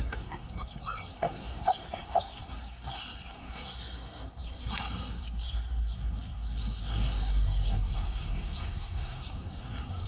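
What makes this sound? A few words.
puppy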